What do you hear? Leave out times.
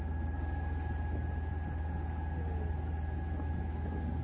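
Small passenger boat's engine running steadily under way, heard on board: a constant low drone with an even whine above it.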